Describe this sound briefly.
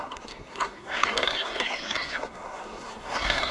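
An angler in a kayak fighting a fish with a spinning rod and reel.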